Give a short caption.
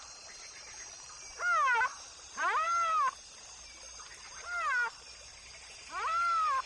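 Plains zebra barking.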